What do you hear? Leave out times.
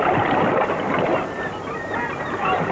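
A flock of gulls crying and squawking, the calling swelling and fading several times.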